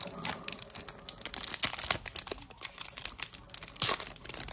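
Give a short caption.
Foil Yu-Gi-Oh booster pack wrapper being torn open and crinkled.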